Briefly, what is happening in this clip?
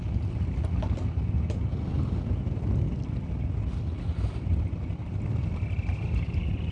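Steady low rumble of wind buffeting the microphone aboard a fishing boat at sea.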